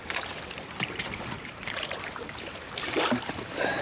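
Wet squelching and sloshing of tidal mud and shallow water as gloved hands take hold of an oyster-encrusted rock, with several sharp clicks of shell.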